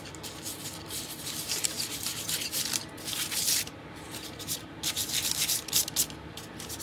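Fingers rubbing a gold rub back and forth over a crinkled, gesso-coated paper page: a dry, papery swishing in irregular strokes.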